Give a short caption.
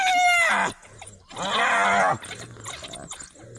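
African wild dogs and spotted hyenas calling while contesting a kill: three bursts of high-pitched squealing, twittering calls that rise and fall in pitch.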